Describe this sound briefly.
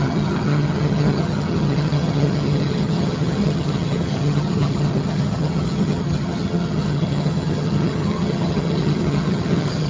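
Freight train of covered hopper cars passing close at speed: steady rumble and rattle of steel wheels on the rails.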